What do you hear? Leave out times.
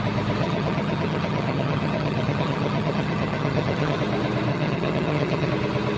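A boat's engine running steadily under way: a loud, even drone with a fast, regular firing beat.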